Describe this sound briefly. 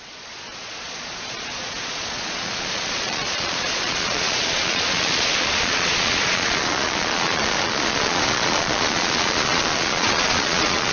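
Loud, steady rushing noise from a camera riding on a turbine-powered RC jet in flight: air streaming over the microphone mixed with the jet turbine.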